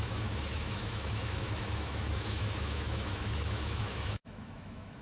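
Bell pepper strips sizzling in oil in a frying pan as they are stirred: a steady hiss over a low rumble. It cuts off abruptly a little over four seconds in, leaving quiet room tone.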